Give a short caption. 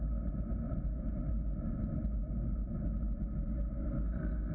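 Steady wind noise over a GoPro Hero 3 mounted on a mountain bike descending fast on a paved road, mixed with the rumble of the tyres on asphalt. A few faint clicks come through, and the level holds the same throughout.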